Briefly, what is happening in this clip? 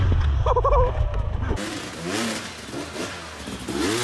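Enduro dirt bike engines revving in repeated throttle bursts, each rising and falling in pitch, over the hiss of rushing creek water.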